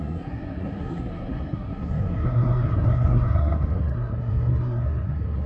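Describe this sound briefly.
A vehicle passing along the street with a low rumble.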